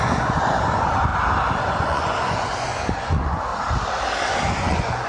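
Steady roar of expressway traffic below, tyres and engines, with irregular gusty wind rumbling on the microphone.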